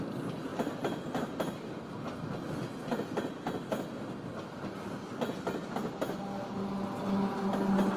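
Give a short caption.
Empty coal cars of a long freight train rolling past close by, wheels clicking over the rail joints over a steady rumble.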